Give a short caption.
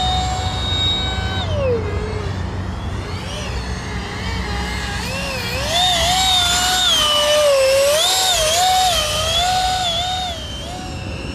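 The 64 mm electric ducted fan of a foam RC F-16 jet whining in flight.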